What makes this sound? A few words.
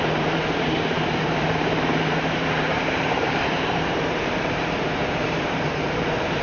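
jet engine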